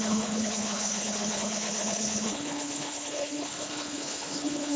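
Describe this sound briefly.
An angle grinder runs against the wooden base of an old sewing machine, its motor note shifting as it is pressed into the work.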